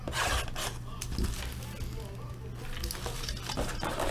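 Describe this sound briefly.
Cardboard rubbing and scraping as a Topps Museum Collection hobby box is opened and its boxed packs are slid out: a run of short scrapes.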